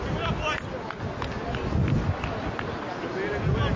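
Open-air sports-ground ambience: faint voices carrying across the field, wind rumbling on the microphone, and a scattering of short sharp ticks and chirps.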